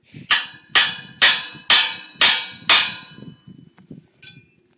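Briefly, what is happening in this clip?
Hammer blows on the steel of a lattice mast section, metal on metal.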